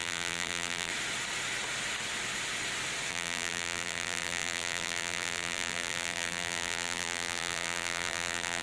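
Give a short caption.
A band sawmill running: a steady, even mechanical hiss and hum of the blade and its drive, with no pauses or changes.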